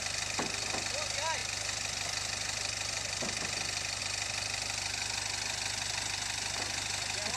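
Engine of a loaded overland 4x4 running steadily at low speed with a rapid, even beat as the vehicle creeps across loose wooden planks. Brief faint voices come in a few times.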